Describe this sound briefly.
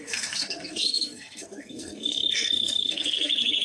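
Caged canaries and goldfinches singing: many quick chirps and whistled notes throughout.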